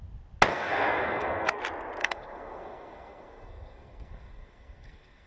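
A single hunting rifle shot, its echo rolling through the woods and fading over a few seconds. About a second after the shot come several sharp metallic clicks.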